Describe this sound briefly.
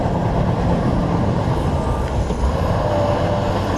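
Shantui crawler bulldozer's diesel engine running steadily as the dozer pushes soil and moves about.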